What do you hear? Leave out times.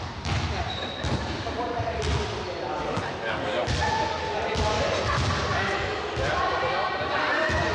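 Balls bouncing again and again on a sports hall floor, with people chattering, all echoing in the large hall.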